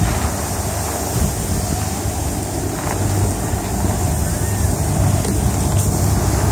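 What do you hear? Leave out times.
Wind rushing over the microphone of a camera carried downhill on skis, mixed with the steady hiss of skis sliding over packed snow.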